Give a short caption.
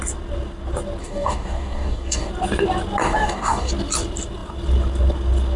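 Close-miked eating by hand: scattered small clicks and scratchy rustles of fingers gathering rice and sambal from a banana leaf.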